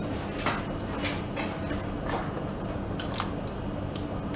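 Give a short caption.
Metal ladle scooping thick curry gravy in a metal cooking pot.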